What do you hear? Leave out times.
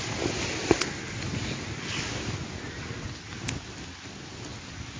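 Small wood fire crackling in a Stealthfyre flat-pack twig stove, with butter sizzling in the steel frying pan on top.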